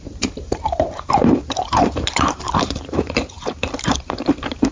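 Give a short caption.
Close-miked biting and chewing of a long stick of chalk coated in wet Uzbek blue clay paste: a dense run of crisp, irregular crunches and snaps.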